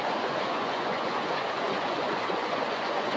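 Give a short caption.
Rain falling steadily on a corrugated roof and outside the screened windows: an even, continuous hiss with no breaks.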